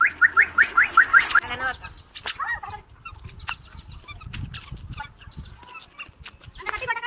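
A bird calling a rapid series of about ten short rising notes, about five a second, which stops about a second in.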